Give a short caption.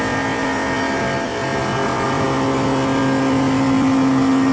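Twin-spindle CNC wood turning lathe running as it turns two wooden blanks, heard as a faint steady electric hum with a few held tones that fade in and out.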